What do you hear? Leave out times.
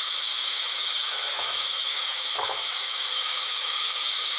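Band sawmill cutting a teak log lengthwise into boards: the blade runs through the wood with a loud, steady, high hiss, with a few faint knocks along the way.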